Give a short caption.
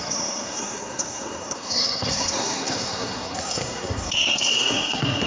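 Basketball shoes squeaking repeatedly on a gym floor as players run a drill, with a few thuds of a basketball bouncing.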